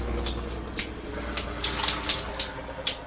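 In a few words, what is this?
fish handling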